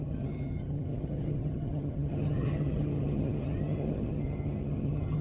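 Wind rushing and buffeting over the camera microphone of a paraglider in flight: a loud, steady, low rumble.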